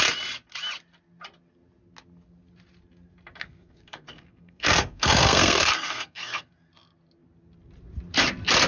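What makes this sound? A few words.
ratchet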